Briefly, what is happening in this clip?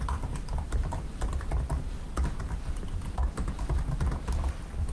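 Typing on a computer keyboard: faint, irregular key clicks as code is entered.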